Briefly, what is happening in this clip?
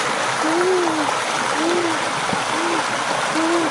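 A stream running over rocks.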